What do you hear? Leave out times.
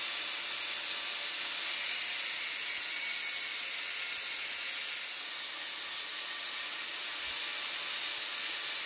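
Small angle grinder running with its disc cutting into metal, a steady high whine over a grinding hiss whose pitch shifts a little as the disc bites. It is cutting new grooves into screw heads that had been stripped.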